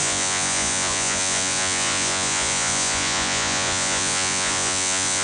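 Band sawmill running, a loud, steady machine noise with no breaks.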